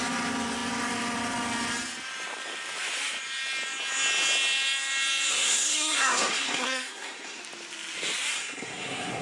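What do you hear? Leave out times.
Racing snowmobile engines at full throttle on a drag strip.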